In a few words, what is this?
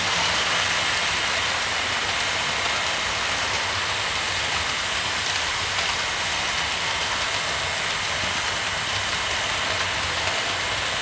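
model train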